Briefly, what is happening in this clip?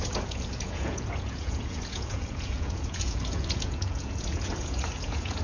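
Water from a garden hose running over a goat's wet coat and splattering and trickling onto muddy ground, a steady stream with many small splashes.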